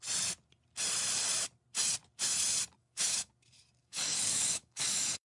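Aerosol spray paint can hissing in seven separate bursts, some short and some nearly a second long, as paint is sprayed on in strokes.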